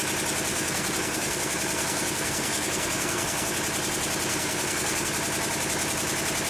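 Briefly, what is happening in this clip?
An engine idling steadily, a constant even drone that does not change.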